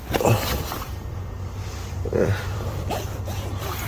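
Canvas window flap of a pop-up camper being unzipped and pulled back, with zipper and fabric noise at the start, then quieter handling. A brief faint whine comes about two and a half seconds in.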